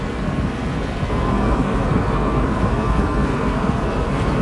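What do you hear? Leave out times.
Car cabin noise while driving.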